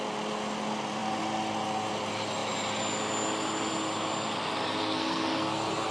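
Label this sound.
RC airplane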